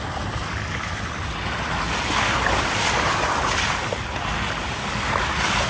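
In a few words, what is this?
vehicle wind noise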